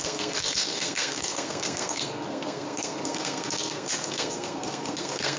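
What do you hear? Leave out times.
Foil wrapper of a Pokémon TCG booster pack crinkling and crackling as it is handled and torn open, in a steady run of irregular crackles.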